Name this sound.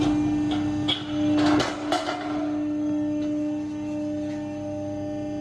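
press brake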